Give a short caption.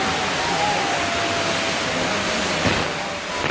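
Fireworks-castle spark wheels and fountains burning.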